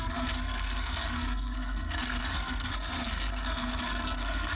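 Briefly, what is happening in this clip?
Mitsubishi Lancer Evolution IX rally car at speed on a gravel stage, heard from inside its roll-caged cabin: its turbocharged four-cylinder engine running with loud, steady tyre and gravel road noise.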